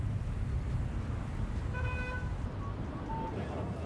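City street traffic noise: a steady low rumble of passing vehicles, with a car horn sounding for about half a second about two seconds in and a couple of shorter, fainter toots after it.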